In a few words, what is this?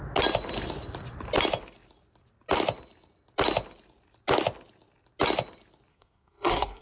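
pistol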